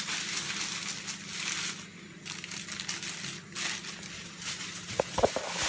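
Clear plastic bag crinkling and rustling as hands rummage through it, with a few sharp knocks about five seconds in.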